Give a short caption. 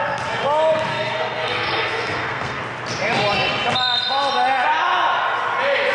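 Live sound of a basketball game on a hardwood gym court: the ball being dribbled and bouncing, with a steady layer of players' and spectators' voices echoing in the hall.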